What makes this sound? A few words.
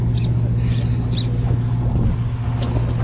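boat engine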